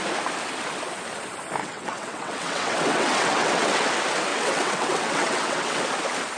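Ocean surf washing onto a beach, a steady roar that swells loudest around the middle as a wave breaks, then eases off.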